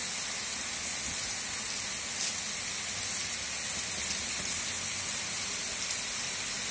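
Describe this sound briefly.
Heavy rain pouring steadily onto a street and paved patio, splashing on wet ground.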